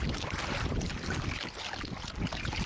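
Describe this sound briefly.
Water splashing and hissing along the hull of a Swampscott dory under sail.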